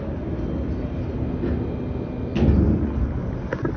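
A steady low rumble, with a dull thump about two and a half seconds in and a short click near the end.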